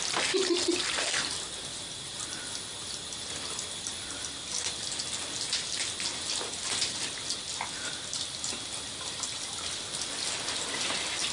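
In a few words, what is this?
running water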